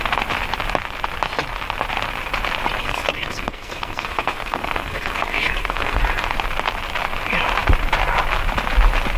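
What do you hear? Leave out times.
Steady rain, with many separate drops ticking sharply on a surface close by.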